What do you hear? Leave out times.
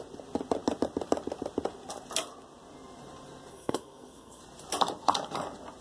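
Sharp metallic clicking and rattling from a wire hamster cage's bars and door.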